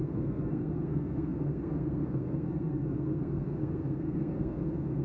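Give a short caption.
Steady cabin drone of a Boeing 757-200 climbing after takeoff: engine and airflow noise heard through the cabin window. It is deep and even, with no change in level.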